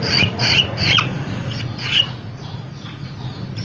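Long-tailed shrike nestlings calling with short, high chirps: several in quick succession in the first second, one more about two seconds in, then only faint ones.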